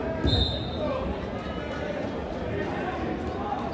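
Crowd chatter in a large echoing gymnasium. About half a second in come a couple of low thuds and a short high-pitched note.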